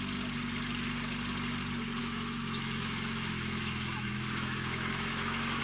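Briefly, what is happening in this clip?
M4 Sherman tank driving across grass.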